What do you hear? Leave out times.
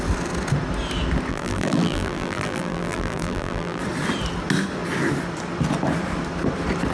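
Box and packaging of a winch kit being handled: rustling with scattered clicks and three sharp knocks as parts are moved and set down, over a steady hum.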